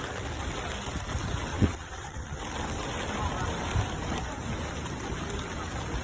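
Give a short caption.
Steady hiss of rain on a wet paved street.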